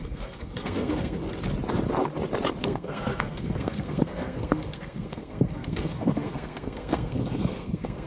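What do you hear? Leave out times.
Mountain bike (Deviate Claymore) riding fast down a muddy, rutted singletrack: steady tyre roar on dirt and wind noise on the camera, with frequent knocks and rattles from the bike over bumps.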